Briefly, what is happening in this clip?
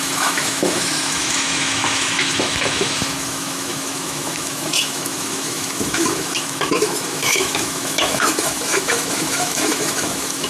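Spice paste (masala) frying and sizzling in oil in a pressure cooker pot, while a metal spoon stirs and scrapes it, with frequent clinks and knocks against the pot. A faint steady hum runs underneath.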